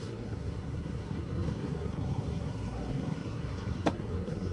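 Steady low motor-like rumble, with one sharp knock about three and a half seconds in as a large knife cutting at a catla fish's head strikes the wet slab.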